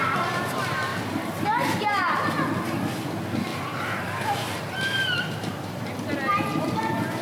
Nida, Lithuania - Between two playgrounds
Recordist: Tornike Thutsishvili
Description: The recorder was placed between to playgrounds. Children playing and screaming. Recorded with ZOOM H2N Handy Recorder.